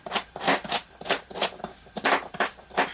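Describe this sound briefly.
Chef's knife dicing carrots on a plastic cutting board.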